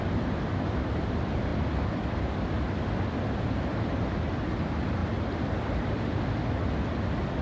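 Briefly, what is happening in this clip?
Mountain river rushing steadily over rocks in rapids, a loud, unbroken wash of white water.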